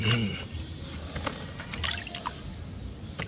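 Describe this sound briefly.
Hands sloshing and squeezing pieces of cut-up cow head meat in a bowl of vinegar water, with water trickling and dripping off as the pieces are lifted out, in scattered small splashes.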